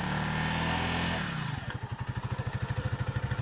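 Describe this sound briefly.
Rusi motorcycle tricycle's engine running at a pulsing idle.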